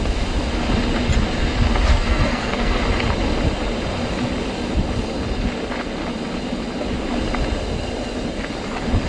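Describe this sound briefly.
Trek Roscoe 8 hardtail mountain bike rolling over a dirt trail: a steady rumble and rattle of the tyres and frame, with wind buffeting the camera microphone.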